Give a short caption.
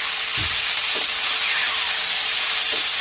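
Mixed vegetables (cauliflower, potato, beans, peas, tomato, capsicum) sizzling steadily in hot oil in a kadai while being stirred with a wooden spatula, with a few soft knocks of the spatula against the pan.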